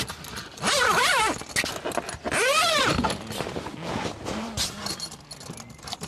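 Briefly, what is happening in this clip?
Canvas roof tent being handled, with scattered rustles and knocks.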